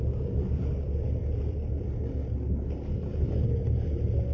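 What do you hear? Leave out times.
Fishing boat under way: a steady low rumble of the boat and wind buffeting the microphone, with water rushing along the hull. A single sharp click late on.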